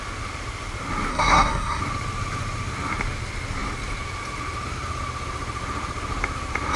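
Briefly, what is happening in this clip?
Motorcycle engine running low and steady at walking pace.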